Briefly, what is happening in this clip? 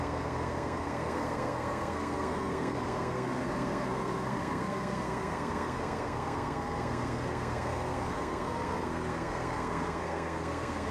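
Heavy transport vehicle's diesel engine running at a steady pitch under way, with road noise, heard from outside the cab.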